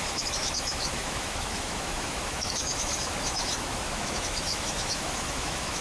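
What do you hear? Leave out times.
Steady, gentle wash of the calm Baltic Sea, an even hiss with no single wave standing out.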